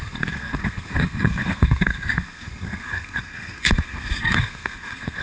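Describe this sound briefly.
Rubbing and thumping on a body-worn action camera as its wearer walks on gravel, with the crunch of footsteps on the gravel.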